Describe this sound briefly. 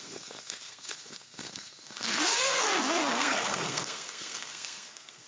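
Tent fabric rustling and crinkling with small clicks.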